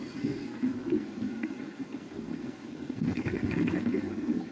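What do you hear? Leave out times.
A scuba diver's regulator breathing, heard underwater through the camera housing.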